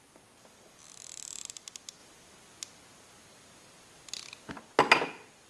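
Hands handling small craft pieces close to the microphone: a brief rustle with a few light clicks about half a second in, then a short cluster of sharp clicks and knocks about four and a half seconds in.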